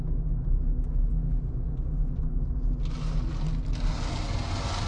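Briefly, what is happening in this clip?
Steady low drone of a ferry's engines and machinery heard inside a passenger berth.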